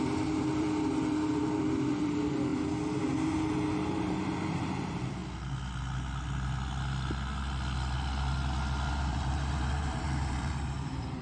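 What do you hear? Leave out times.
A John Deere 7450i forage harvester and a John Deere tractor running while chopping and loading grass: a steady, loud engine drone with held whining tones.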